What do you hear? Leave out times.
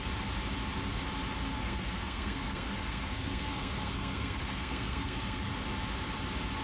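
Amana gas furnace running with its burners fired: a steady rush of air and low rumble from the blower, with a faint steady tone through it. The blower motor is drawing its normal current.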